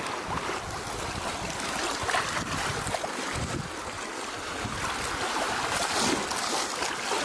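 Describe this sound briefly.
Wind buffeting the microphone over rushing water, loud and gusty.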